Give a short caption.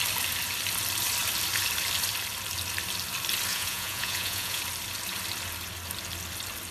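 Marinated chicken pieces deep-frying in hot oil in an iron kadai, sizzling with dense crackles.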